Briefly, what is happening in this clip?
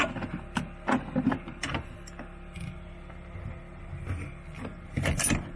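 Metal carabiner being handled and clipped onto a door fitting.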